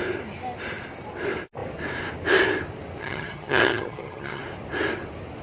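A person panting heavily from the exertion of climbing a steep slope, roughly one breath every half second, with a few louder gasps in the middle.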